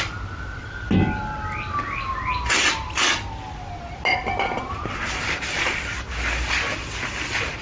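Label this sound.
aerosol spray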